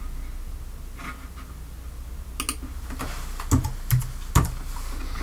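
Computer keyboard keystrokes and mouse clicks, a scattered handful of taps with three louder ones a little past the middle, over a low steady hum. This is the sound of a typo being corrected in a form field.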